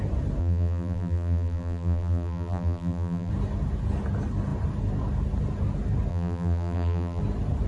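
Steady low rumble and hum with no distinct events.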